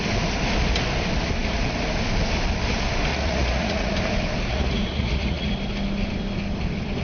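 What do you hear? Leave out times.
Passenger train running, heard from inside the carriage.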